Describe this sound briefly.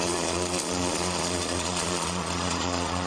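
Mowrator S1 remote-controlled lawn mower running steadily, its motor tone over the rushing noise of the blade cutting through long grass as it drives across the paddock.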